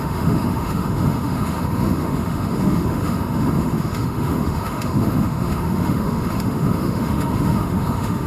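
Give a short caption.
Steady low rumble of wind buffeting and road vibration picked up by a handlebar-mounted GoPro Hero 2 on a bicycle rolling along a paved trail.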